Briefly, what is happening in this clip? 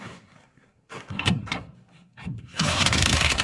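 Impact wrench run in bursts on the new leaf-spring U-bolt nuts, snugging them down.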